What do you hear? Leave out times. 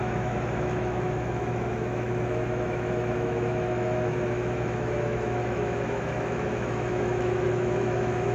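Floating crane's machinery running steadily while loading coal.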